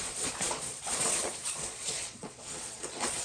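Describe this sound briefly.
Rummaging through a box of crayons by hand.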